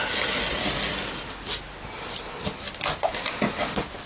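Fast Fuse adhesive applicator run along the back of a wired ribbon, laying down adhesive with a steady high rasping hiss for about a second and a half, followed by a few short sharp clicks.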